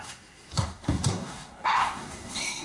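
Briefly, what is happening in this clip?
A dog barking, about a dozen loud, short barks at irregular intervals, some in quick runs of two or three.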